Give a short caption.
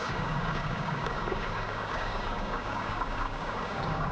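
Playback of a noisy investigation recording through audio-editing software: a steady low hum under a constant rushing hiss, with a few faint clicks.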